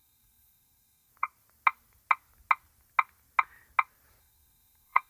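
Key-press clicks from a Kindle tablet's on-screen keyboard as a name is typed in: seven short ticks at about two a second, then one more near the end.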